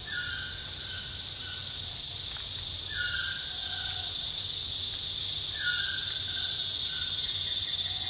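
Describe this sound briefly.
Forest ambience: a steady high-pitched insect drone.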